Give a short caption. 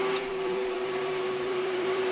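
Shop vac running steadily with a high whine and airy rush, supplying vacuum to a small radial air engine.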